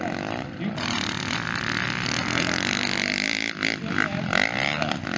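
Motocross dirt bike engines revving hard, the pitch climbing and dropping as the riders work the throttle and shift, with a sharp dip and rise about four and a half seconds in.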